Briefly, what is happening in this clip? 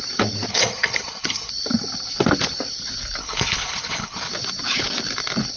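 Rustling and scattered knocks from handling woven sacks of corn and strapping them onto a motorbike with a rubber strap, with footsteps on dry corn leaves.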